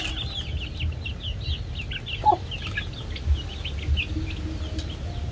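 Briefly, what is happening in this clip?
Mother hen clucking while her brood of chicks peep constantly, many short, thin, high notes, as they peck at food together on the ground.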